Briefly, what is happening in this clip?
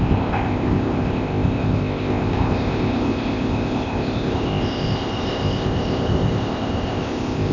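New York City subway train (Q) pulling into the station and rolling slowly along the platform.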